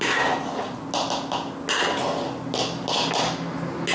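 A hand tapping the bottom of an upturned plastic mixing bowl, about eight uneven knocks, to shake a thick cracker-and-egg paste down into a Rollie vertical egg cooker.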